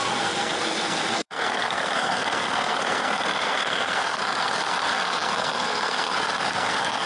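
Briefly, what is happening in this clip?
Vertical milling machine running.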